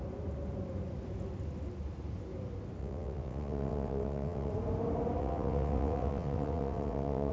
Tienen, Belgique - The wind in a nearly abandoned aircraft base
Recording of the wind in a nearly abandoned aircraft base. There's only a few landings during the Sunday. The other days everything is empty. In fact almost all the buildings are completely trashed. On the plains, there's a lot of wind today. The wind makes its way through a broken door. It's a cold sound, punctuated by slamming door and even a glass pane that breaks on the ground. Ouh ! Dangerous ! One hour recording is available on demand.